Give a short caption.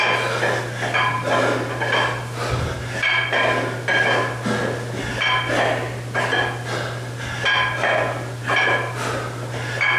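Iron weight plates on a plate-loaded dumbbell clanking and rattling against each other with each swing.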